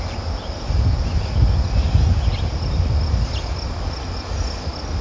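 Grassland ambience: a steady, high, pulsing insect trill over a fluctuating low rumble of wind on the microphone, with a few short chirps.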